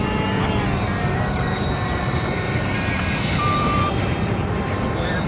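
A steady, low, engine-like drone, with faint voices and a short high tone about three and a half seconds in.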